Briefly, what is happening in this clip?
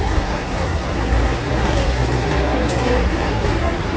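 MAN ND323F double-decker bus under way: a steady low drone of engine and road, with scattered light clicks and rattles.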